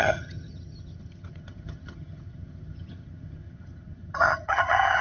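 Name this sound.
rooster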